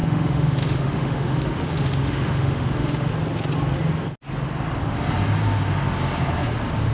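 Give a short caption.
Small kitchen knife cutting through a peeled onion held in the hand.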